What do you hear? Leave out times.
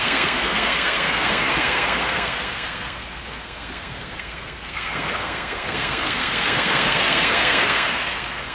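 Sound of ocean surf.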